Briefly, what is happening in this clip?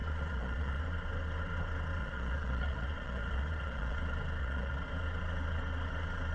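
Ministock race car's engine idling, a steady loud rumble heard from inside the open cockpit.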